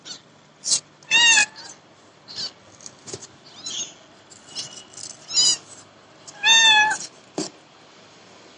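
Newborn kittens mewing in short, high-pitched cries, the two loudest about one and a half seconds in and about six and a half seconds in, with fainter squeaks between. A few soft clicks and rustles come from handling in the box.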